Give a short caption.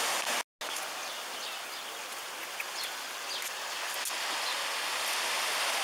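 Outdoor ambient noise: a steady hiss that swells and fades.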